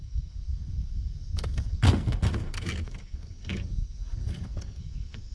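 A cluster of sharp clattering knocks, about one and a half seconds in, as a caught fish is handled and unhooked on the floor of a small fishing boat, with a few weaker knocks after. A steady wind rumble on the microphone runs underneath.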